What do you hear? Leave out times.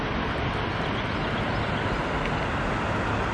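Steady outdoor background noise with a low rumble underneath.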